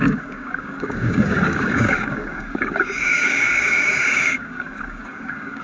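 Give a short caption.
Scuba diver breathing through a regulator underwater.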